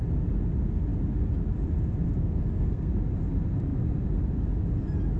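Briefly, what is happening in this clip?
Steady rumble of an Airbus A320's engines and rushing air, heard inside the cabin at a window seat beside the wing during the descent.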